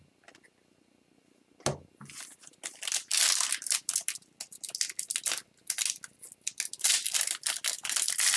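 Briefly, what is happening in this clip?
Foil wrapper of an O-Pee-Chee Platinum hockey card pack being torn open and crinkled by hand.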